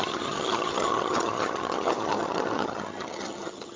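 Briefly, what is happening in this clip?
G-scale live steam locomotive and its wagons running past close by: steam hissing, with rapid clicks and a rattle from the wheels and rolling stock.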